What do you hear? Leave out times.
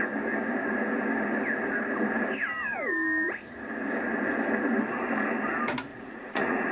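Trio JR-599 communications receiver's speaker giving sideband static hiss with a steady whistle while the dial is tuned.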